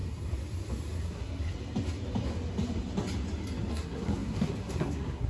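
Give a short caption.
Double-deck TGV inOui trainset rolling slowly past on the station track: a steady low rumble with wheels clicking regularly over rail joints.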